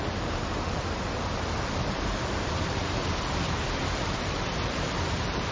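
River water pouring over a low concrete weir, a loud, steady rush of cascading water.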